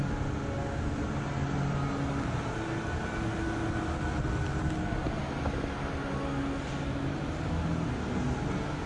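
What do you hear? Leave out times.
Steady rushing air in a paint spray booth: the booth's air flow and the spray gun hissing as clear coat goes on, with a low drone underneath.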